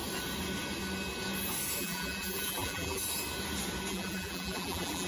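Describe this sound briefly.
Loaded gravel hopper cars of a freight train rolling past at close range: a steady rumble and clatter of steel wheels on the rails.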